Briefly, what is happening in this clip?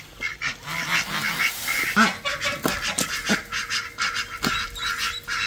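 A flock of domestic geese calling continuously, a dense run of quick repeated calls.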